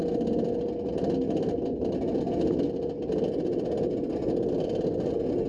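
The chain lift of Alpengeist, a B&M inverted roller coaster, running steadily as it hauls the train up the lift hill.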